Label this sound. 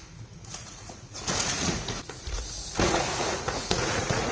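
cat tunnel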